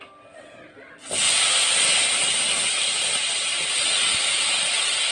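Raw potato wedges dropped into hot oil in a wok, setting off a loud, steady sizzle that starts suddenly a little over a second in.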